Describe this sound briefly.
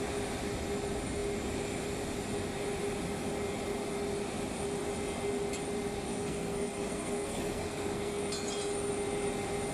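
COMAC C919 airliner taxiing, its CFM LEAP-1C turbofan engines running at low power with a steady rushing noise and a held tone.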